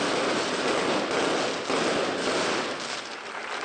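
Firecrackers going off in a rapid, continuous crackle, easing slightly near the end.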